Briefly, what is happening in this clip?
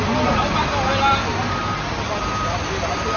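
Street traffic ambience: a steady low rumble of bus and vehicle engines, with people talking over it.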